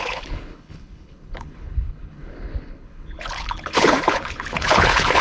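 Hooked smallmouth bass thrashing and splashing at the surface beside a kayak: one splash at the start, then a longer, louder bout of splashing from about three and a half seconds in.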